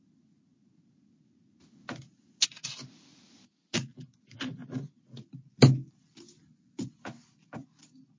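A faint steady hum, then about a dozen irregular clicks and knocks, like small objects being handled. They start about one and a half seconds in, and the loudest comes about five and a half seconds in.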